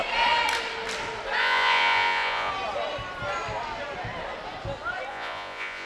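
Basketball bounced on a hardwood gym floor several times by a shooter at the free-throw line, over the voices and shouts of a crowd in the gym.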